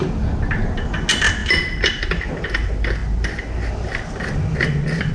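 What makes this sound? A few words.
oil filter canister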